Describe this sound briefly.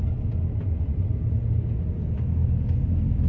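Camper van driving on the road, heard from inside the cab: a steady low rumble of engine and tyres.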